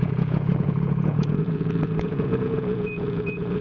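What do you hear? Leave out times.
Snowmobile engine running steadily at close range.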